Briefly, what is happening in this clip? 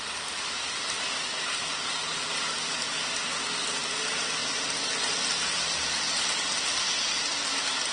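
An HO scale model freight train, a Union Pacific reefer train led by an SD70ACe, running past on the track: a steady rolling noise from the wheels.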